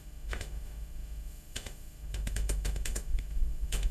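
Computer keyboard being typed on: a few separate key clicks with a quick run of keystrokes in the middle, as a reference number is entered. A steady low hum runs underneath.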